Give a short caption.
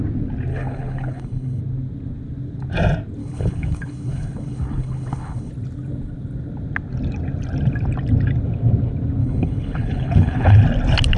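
Muffled underwater sound through a camera's waterproof housing: water sloshing and gurgling over a steady low hum, with several knocks and bumps against the housing.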